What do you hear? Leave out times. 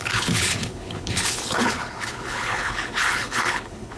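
Sheets of scrapbook paper and cardstock being handled, sliding and flipped on a cutting mat, in a series of short rustles and scrapes.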